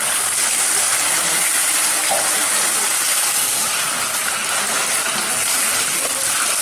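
Water spraying steadily from a garden hose onto an elephant and the wet ground, a constant splashing of falling water during the elephant's bath.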